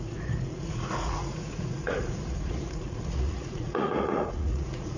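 A wooden spatula stirring thick minced meat and potatoes in a pan over sizzling heat, with a scrape about two seconds in and a quick run of knocks against the pan about four seconds in.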